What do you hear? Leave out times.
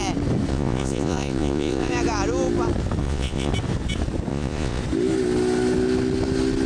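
Honda motorcycle engine running at a steady cruise, its low hum holding an even pitch for long stretches, under heavy wind and road noise on the rider's microphone.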